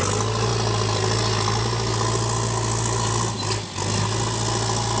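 An engine running steadily with a low, even hum, dipping briefly about three and a half seconds in.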